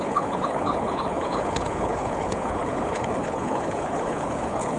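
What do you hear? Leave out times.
Chukar partridge calling.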